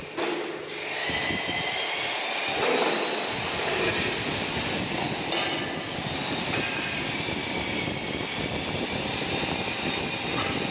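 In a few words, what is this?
power tool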